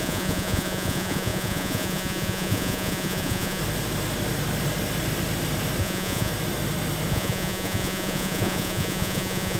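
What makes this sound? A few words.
machine hum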